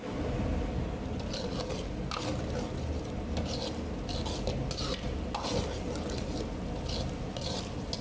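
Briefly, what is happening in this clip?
A steel spoon stirring thick kadai paneer gravy in a pan, scraping and clinking against the pan. A few separate clinks come first.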